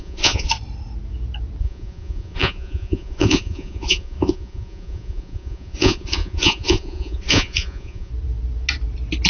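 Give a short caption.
Plastic pry tool clicking against an iPhone 14 Plus's logic board as the flex cable connectors are popped off their sockets.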